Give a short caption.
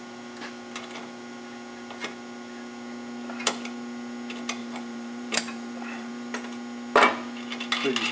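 Scattered metallic clinks and taps of hand tools and steel suspension parts being handled, over a steady electrical hum.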